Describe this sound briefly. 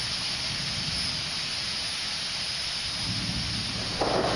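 Thunder rolling over steady rain.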